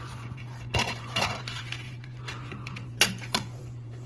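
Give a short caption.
Plastic DVD case being handled and opened and the disc unclipped from its centre hub: a string of separate clicks and snaps.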